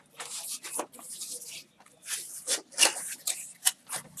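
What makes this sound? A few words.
plastic card holders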